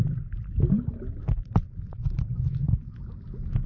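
Underwater sound through a submerged action camera's waterproof housing: a low, muffled rumble of moving water with many scattered clicks and pops.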